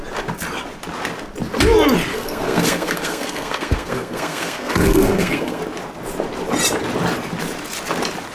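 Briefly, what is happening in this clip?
Gunfire in a firefight: irregular loud shots and bullet impacts.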